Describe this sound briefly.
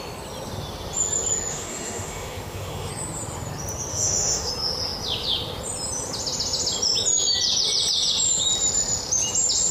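Birds calling.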